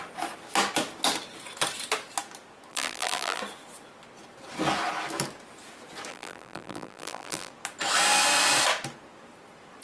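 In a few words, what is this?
electric screwdriver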